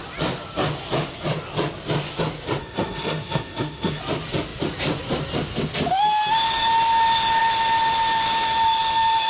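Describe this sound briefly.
Small steam tank locomotive pulling away.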